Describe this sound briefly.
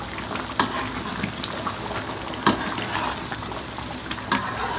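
A metal spatula stirs and scrapes through thick, simmering stew sauce in a wok, clinking sharply against the pan now and then, over a steady low sizzle and bubbling.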